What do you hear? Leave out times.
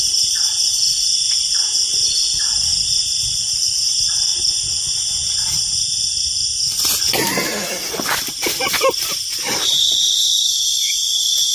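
Crickets and other night insects trill steadily at a high pitch.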